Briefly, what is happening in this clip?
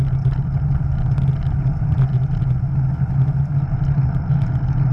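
Steady low rumble of travel at a camera mounted on a moving vehicle: drone and wind noise.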